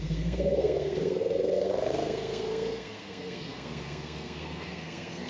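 A car accelerating, its engine pitch rising for about two seconds, then easing off about three seconds in to a steady rush of road noise.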